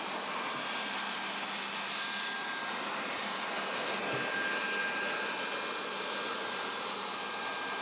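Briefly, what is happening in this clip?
Small electric leaf blower running steadily: a loud rush of air with a thin, steady motor whine on top, blowing leaves and dirt out of a car's engine bay.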